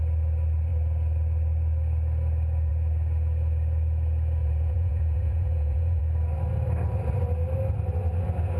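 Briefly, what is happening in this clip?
Komatsu PC300 hydraulic excavator's diesel engine running.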